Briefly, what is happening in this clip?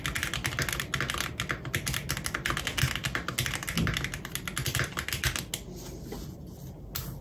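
Steady typing on a Tofu 65 mechanical keyboard fitted with double-shot PBT keycaps and stabilisers greased with dielectric grease.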